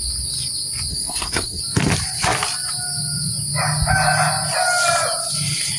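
A rooster crowing faintly, one drawn-out crow about three and a half seconds in that lasts under two seconds. A sharp knock about one and a half seconds in is the loudest sound.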